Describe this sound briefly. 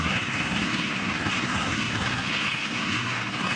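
Australian Army Black Hawk helicopters running on the ground with rotors turning: a loud, steady noise of rotor blades and twin turboshaft engines, with a steady high whine.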